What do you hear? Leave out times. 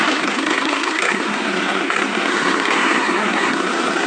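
Steady engine-like running sound of a miniature DIY toy tractor, holding an even level with no revving.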